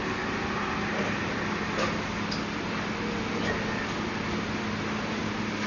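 Steady hum and noise inside a JR 103 series electric commuter train car, with a few faint light clicks.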